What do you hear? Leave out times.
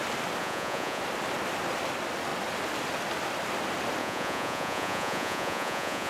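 Steady rush of a fast, muddy river running through rapids over boulders.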